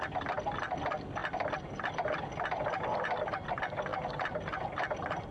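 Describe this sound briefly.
Many clocks ticking at once, a dense fast clatter of overlapping ticks.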